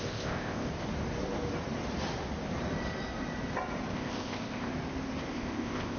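LNER A4 steam locomotive 60009 at the platform: a steady hiss and rumble with a couple of short clanks.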